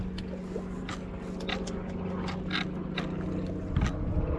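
A boat motor running steadily with a low hum, with a scattered handful of sharp clicks and some low knocks of the rod-mounted camera being handled.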